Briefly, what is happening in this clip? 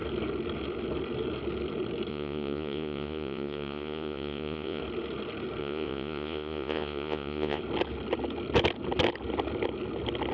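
Mountain bike rolling along a dirt track: steady rumble of tyres on the packed earth and gravel with wind, broken by scattered short clicks and knocks from the bike jolting over the surface.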